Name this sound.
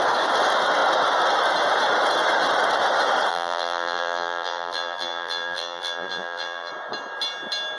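train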